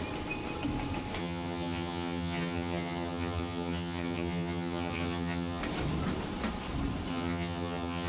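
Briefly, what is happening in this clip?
Sugar cube moulding machine running: a steady mechanical clatter with many small clicks over a low rumble from its drive and rotary moulding drum.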